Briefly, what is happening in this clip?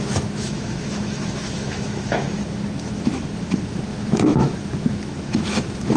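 Scissors snipping and slicing through packing tape on a cardboard shipping box, with the box being handled and turned. Irregular sharp snips and knocks.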